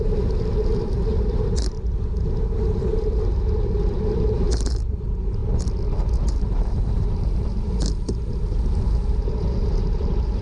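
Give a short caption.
Wind rushing over a GoPro action camera's microphone as a road bike races at about 20–26 mph, a loud steady rumble.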